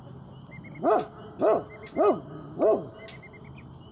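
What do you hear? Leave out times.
Great Pyrenees alert-barking as a livestock guardian on watch: single loud barks in runs of two to five.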